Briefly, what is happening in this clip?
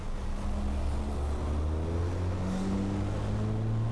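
Low, steady rumble of a motor vehicle engine running close by.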